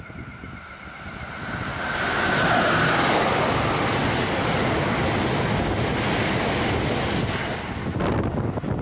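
Amtrak Northeast Regional train led by a Siemens ACS-64 electric locomotive passing at speed on the track beside the platform. The rushing noise builds about a second in, stays loud for several seconds as the Amfleet cars go by, and drops off about eight seconds in, followed by wind gusts on the microphone.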